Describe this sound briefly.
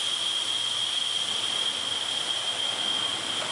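A deep-draw vacuum forming machine hisses loudly with a steady high whistle as its table rises and the vacuum draws the heated sheet.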